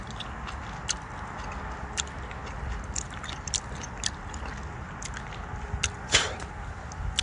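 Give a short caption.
A person chewing a freshly picked Beni Temari cherry: irregular, scattered small clicks of the chewing.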